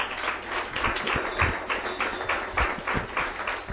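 Hand clapping in a quick, even rhythm, about five claps a second.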